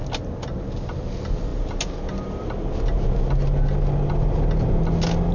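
Range Rover 3.6 TDV8 diesel engine and road noise heard from inside the cabin while driving, growing louder with a steady low hum from about halfway through. A few light clicks.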